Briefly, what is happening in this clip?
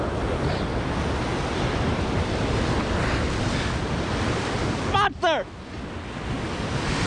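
Surf breaking and washing against a rocky lava shoreline, with wind buffeting the microphone.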